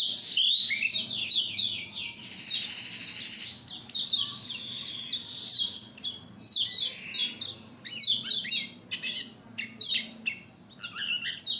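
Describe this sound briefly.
Pleci Lombok, a yellow white-eye, singing in fast runs of high chirps.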